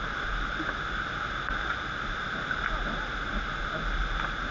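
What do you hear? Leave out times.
Steady rushing of river rapids, with a few sharp clicks.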